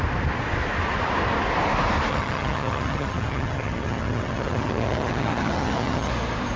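Road traffic, with a car passing close by: its tyre and engine noise swells to a peak about one and a half seconds in, then fades as it drives away. Low rumble of other traffic underneath, with wind buffeting the microphone near the start.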